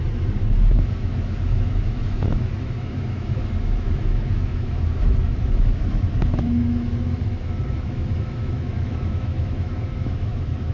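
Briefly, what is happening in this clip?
Hydraulic excavator's diesel engine running steadily under working load, heard from inside the cab as the bucket digs soil, with a few short knocks along the way.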